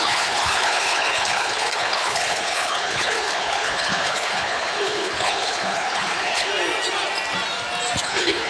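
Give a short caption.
A basketball dribbling on a hardwood court amid the steady noise of an arena crowd, with scattered shouts and a few brief high squeaks during live play.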